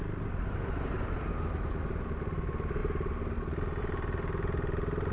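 KTM Duke 390's single-cylinder engine running steadily as the motorcycle is ridden along a street.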